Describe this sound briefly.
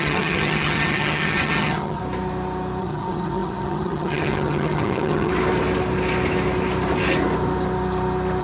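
Circular sawmill running with a steady, even hum.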